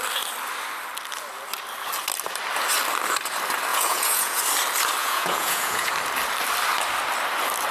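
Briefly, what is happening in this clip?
Ice hockey play heard up close on the ice: skate blades scraping and carving the ice in a steady hiss.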